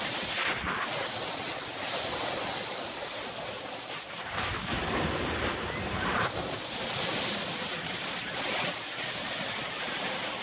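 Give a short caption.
Snowboard sliding and scraping over snow through linked turns, a steady hiss with swells at each turn. Wind buffets the microphone on the pole-mounted camera.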